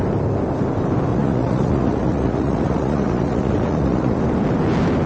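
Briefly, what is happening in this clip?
Steady, loud wind rush on the microphone of a moving motorcycle, with the motorcycle's engine and road noise running underneath.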